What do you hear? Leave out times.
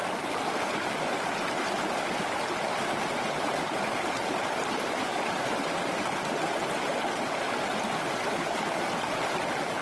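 Running water rushing in a steady, even wash that does not change.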